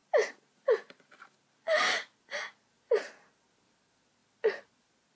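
A person sobbing: about five short cries that fall in pitch, with a long breathy gasp about one and a half seconds in.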